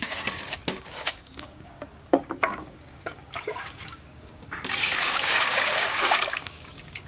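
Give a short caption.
Water splashing into a stainless steel bowl in two loud bursts.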